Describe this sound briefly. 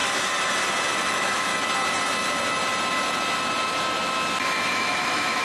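Internal grinding spindle of an Okamoto IGM-15NC CNC internal grinder spinning at high speed, a steady hiss with several high whining tones.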